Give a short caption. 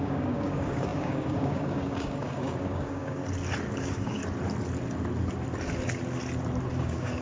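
Racing powerboats' engines running at speed across the water, a steady drone, with wind buffeting the microphone.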